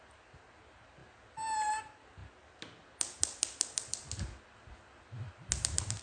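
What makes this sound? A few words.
monkey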